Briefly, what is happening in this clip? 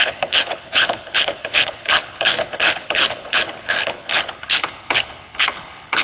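Hand-turned T-handle driver supplied with the Jeep ratcheting as a roof bolt is snugged down.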